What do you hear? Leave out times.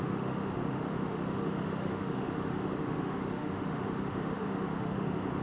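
An engine running steadily at an even speed, a constant unchanging drone.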